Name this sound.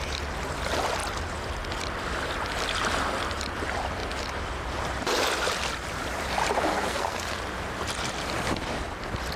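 sea waves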